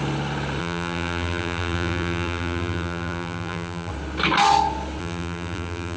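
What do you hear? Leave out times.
SDLG mini excavator's diesel engine running steadily.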